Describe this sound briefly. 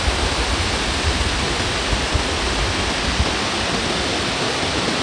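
Steady rush of water in a mountain gorge stream.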